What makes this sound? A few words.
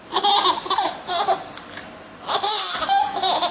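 baby laughter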